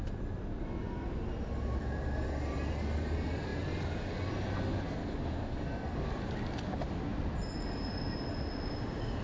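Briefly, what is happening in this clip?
Heavy city street traffic close by: cars and a city bus running.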